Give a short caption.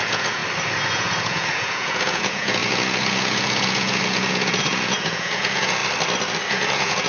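Electric mixer running steadily, its beaters whipping egg whites into a stiff foam in a glass bowl, with scattered clicks and rattles.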